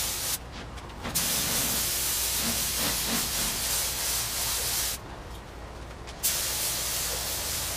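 Compressed-air paint spray gun hissing as it sprays clear coat onto a pickup's body. The spray stops twice, for about a second each time, as the trigger is let go.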